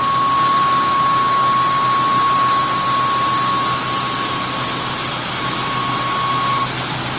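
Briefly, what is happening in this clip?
Hyundai Kia SKT 250 MS CNC lathe running with coolant spraying onto the spinning workpiece.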